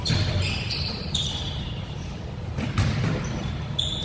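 Pickup basketball on a hardwood gym floor: a ball bouncing with a few sharp thuds, the loudest about three seconds in, and short high-pitched sneaker squeaks.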